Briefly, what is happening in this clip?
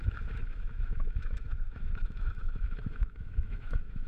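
Mountain bike ridden over a dirt trail, heard from a chest-mounted GoPro: wind buffeting the microphone over tyre and trail rumble, with a steady high tone underneath.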